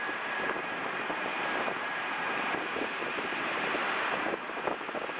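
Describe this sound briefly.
City street traffic noise: a steady roar of passing cars.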